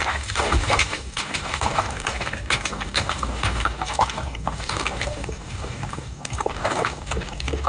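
Shallow water in an inflatable paddling pool splashed and stirred by a toddler's hands: many small, irregular splashes and trickles.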